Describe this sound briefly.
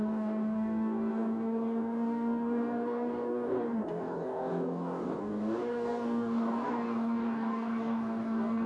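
Hillclimb race car's engine heard from inside the cockpit, pulling hard at high revs with the pitch held high and creeping upward.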